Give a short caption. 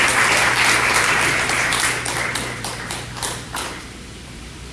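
Audience applauding.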